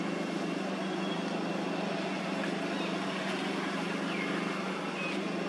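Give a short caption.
Steady low mechanical drone, like a motor running without change, with scattered short high chirps over it.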